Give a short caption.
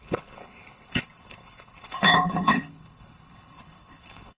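Utensils stirring and scraping in a cast-iron pot of stew, with scattered knocks and clinks of metal on the pot and its wire handle.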